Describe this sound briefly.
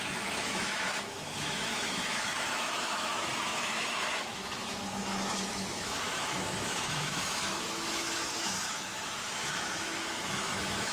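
CO2 laser cutting machine at work cutting fabric: a steady, loud hiss of blowing air, with short low hums coming and going as the cutting head moves.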